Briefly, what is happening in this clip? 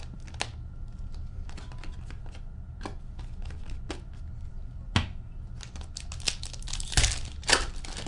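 Hockey card packs being torn open and their foil wrappers crinkled, in repeated bursts of rustling and tearing, with cards handled between them.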